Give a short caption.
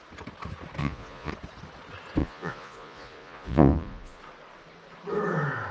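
Splashing and sloshing of a person wading through cold floodwater.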